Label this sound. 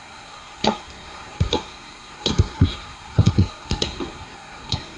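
keyboard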